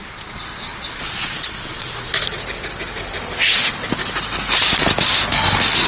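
A Sheltie–terrier cross dog panting close to the microphone after a walk. The panting comes in uneven breaths and grows louder over the second half.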